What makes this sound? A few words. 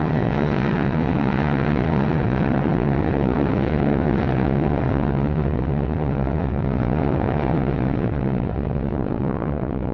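jet engine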